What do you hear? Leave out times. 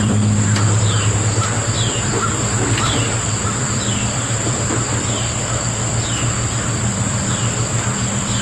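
Insect chorus of crickets calling.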